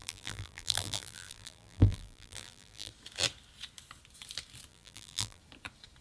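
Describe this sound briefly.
Thin protective plastic film being peeled off a keyboard's translucent plastic case, with irregular crinkling and crackling and a few sharper clicks.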